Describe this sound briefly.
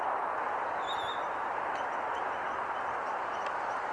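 Steady rushing background noise with a few faint, short, high bird chirps, one a little downward-gliding note, heard among pine grosbeaks feeding on berries.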